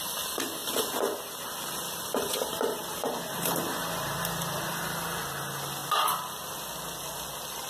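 Wooden spatula knocking and scraping against a metal pot as raw mutton pieces are added and turned into the tomato-onion masala: a scattered series of sharp knocks, the loudest past the middle.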